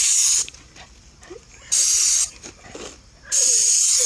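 Compressed air hissing from a hand-held nozzle on a portable tyre-inflating air tank, let out in three short blasts of well under a second each.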